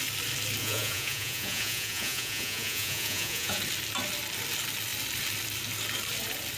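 Fried sweet corn kernels with onion, capsicum and tomato sizzling in a kadhai as a spatula stirs and tosses them. There is a steady sizzle, and a couple of light clicks of the spatula against the pan come about midway.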